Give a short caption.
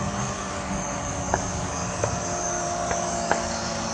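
Electric motor and propeller of an Art-Tech Yak 54 radio-controlled model aerobatic plane whining as it flies.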